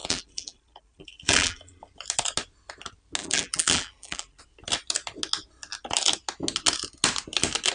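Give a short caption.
Plastic adhesive pouch and film being peeled by hand off a smartphone's midframe, crackling and clicking irregularly.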